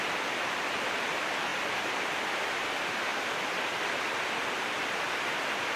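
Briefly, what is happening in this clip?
The Nagara River's water rushing by in a steady, even roar that does not change.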